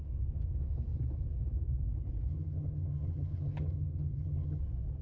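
A vehicle driving slowly over a rough dirt track: steady low engine and road rumble, with a single sharp knock about three and a half seconds in.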